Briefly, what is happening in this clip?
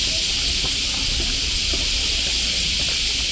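Summer cicada chorus: a steady, shrill, hiss-like drone from the trees.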